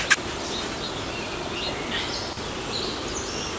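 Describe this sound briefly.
Rural outdoor ambience: scattered bird chirps over a steady background hiss.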